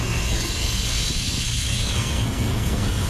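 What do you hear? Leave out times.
Freight train cars (tank cars, covered hoppers and boxcars) rolling past close by. Steel wheels on the rails make a loud, steady rumble.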